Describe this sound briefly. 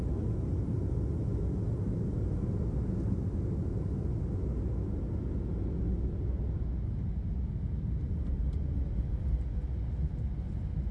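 Steady low rumble inside an airliner cabin as the plane rolls along the runway after touchdown.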